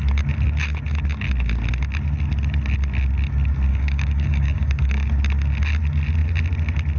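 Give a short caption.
Polaris snowmobile engine running steadily under way over snow, heard close up from the front of the sled, its pitch rising and easing a little with the throttle.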